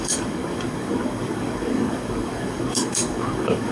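Computer mouse clicks over quiet room tone: one click just after the start, then two quick clicks about three seconds in and a faint one just after.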